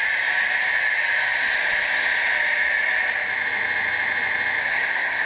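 Electric drive motors and plastic gearboxes of a Bruder CAT D5G toy bulldozer converted to radio control, running in a steady high whirr as it crawls over gravel.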